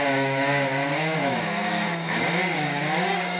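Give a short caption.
Two-stroke chainsaw running at high revs.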